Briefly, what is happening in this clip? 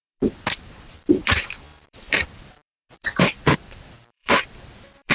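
Computer keyboard keys clicking as a name is typed: about twenty separate keystrokes at an uneven pace, with short pauses between them.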